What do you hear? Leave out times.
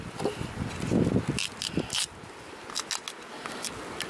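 A large knife cutting raw peeled daikon radish held in the hand: a scattered run of crisp snaps and crunches as the blade splits the firm root.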